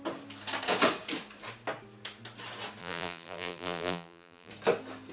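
Large cardboard box being opened by hand: flaps rustling, scraping and knocking, with a few sharp knocks, the loudest about a second in and again near the end.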